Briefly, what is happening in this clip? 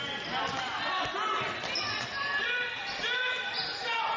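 Basketball bouncing on a hardwood gym floor during play, with shouts and voices from players and spectators echoing in the large hall.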